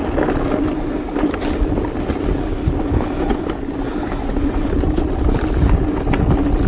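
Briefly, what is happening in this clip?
Mountain bike riding down a dirt singletrack: tyres rolling over the dirt and the bike rattling over bumps, under a steady hum.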